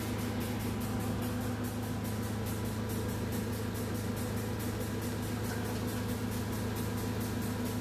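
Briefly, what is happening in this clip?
Double diaphragm pump and drum screen running together, making a steady mechanical hum that does not change.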